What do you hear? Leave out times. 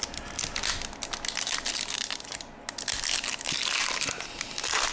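Foil trading-card pack wrapper crinkling and tearing open, with the cards handled as they come out.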